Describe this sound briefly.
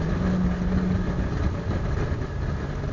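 Car driving at highway speed, heard from inside: a steady low engine hum over continuous tyre and road noise.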